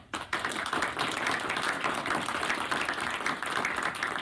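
Audience applauding: many people clapping, starting at once and holding steady.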